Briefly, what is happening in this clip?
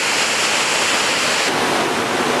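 Loud, steady rushing noise of wind and water, with wind buffeting the microphone.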